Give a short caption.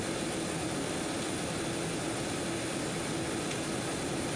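Jet airliner cabin noise heard from a window seat shortly after takeoff: the steady roar of the engines and rushing air, with a constant low hum underneath.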